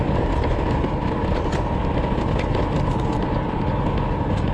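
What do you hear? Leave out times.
Motorcycle riding along a dirt track: the engine runs steadily under a loud, uneven rumble of wind on the microphone.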